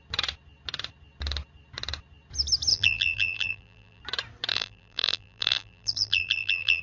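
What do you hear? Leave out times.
Great myna (jalak nias) calling: a long run of short, harsh, stuttering phrases of quick repeated notes.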